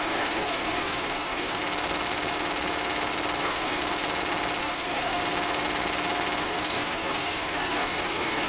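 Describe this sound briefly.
8mm film projector running: a steady, loud mechanical whir with a constant hum, the film transport and motor going without a break.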